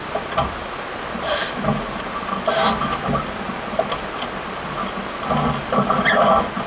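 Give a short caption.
Scattered knocks, scrapes and rustles on a small catamaran's deck and hull as a person moves about on board.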